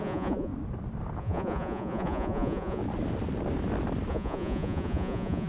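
Wind buffeting an action camera's microphone as a CTM Scroll 2018 mountain bike is ridden down a trail, over a steady rumble of tyres on rough ground. Many small knocks and rattles from the bike run through it, thickest from about a second in.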